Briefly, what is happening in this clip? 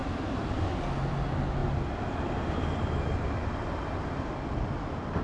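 Road traffic rumbling along a busy street as vehicles pass.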